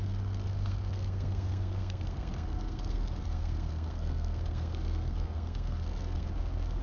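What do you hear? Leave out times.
Car cabin noise on a rain-soaked highway: a steady hiss of tyres on wet pavement and rain on the windshield over a low engine and road drone. The drone steps up and down in pitch a few times.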